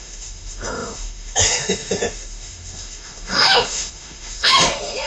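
Young Labrador puppies barking: three short, sharp barks about one and a half, three and a half and four and a half seconds in, the last the loudest, with quieter puppy noises between.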